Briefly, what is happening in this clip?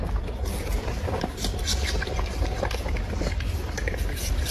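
A red panda chewing a piece of food held in its front paws.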